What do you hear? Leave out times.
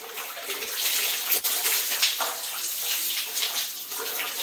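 Bucket bath in a tiled bathroom: a wall tap runs into a plastic bucket while water poured from a plastic dipper splashes onto the body and the tiled floor.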